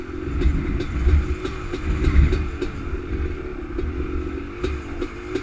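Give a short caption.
Honda TRX 250R ATV's two-stroke single-cylinder engine running at trail-riding speed, its pitch wavering slightly as the throttle is worked, heard from the rider's helmet. A low uneven rumble and frequent short clicks and knocks ride along with it.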